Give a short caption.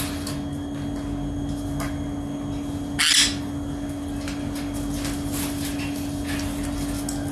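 Pet parrot giving short, harsh squawks.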